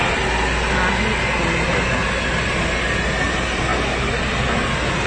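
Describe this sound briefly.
Heavy flatbed truck passing close by: a steady engine rumble and road noise, with faint voices from onlookers.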